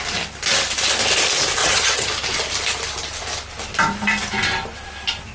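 Rattandeep tin pop-pop boat's steam engine crackling and popping irregularly in the water, densest in the first half, with a few separate pops near the end.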